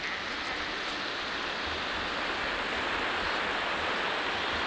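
Mountain stream rushing over a rocky bed, a steady even noise.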